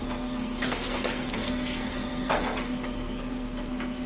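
Room tone with a steady low hum, and a few brief rustles and taps of paper sheets being handled at a table, one about a second in and another about two and a half seconds in.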